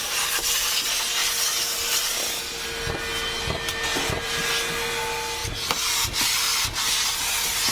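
A vacuum cleaner runs steadily with a constant hum and a rush of air, while hands and a protective suit rub against truck-cab surfaces during cleaning. From about two and a half seconds in, light knocks and clicks are heard.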